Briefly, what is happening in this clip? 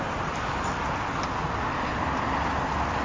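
Steady hum of road traffic, an even rumble with no single vehicle standing out.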